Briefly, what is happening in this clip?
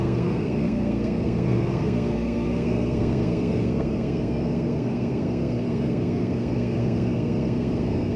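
Steady drone of ship engine-room machinery running, a constant hum with several steady tones over a broad mechanical noise.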